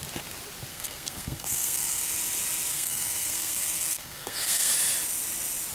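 A steady high hiss with a faint steady tone under it, switching on about one and a half seconds in and cutting off abruptly just past four seconds. It swells up again briefly and fades. A few faint clicks come before it.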